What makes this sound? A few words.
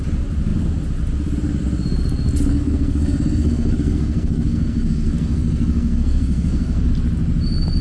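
traffic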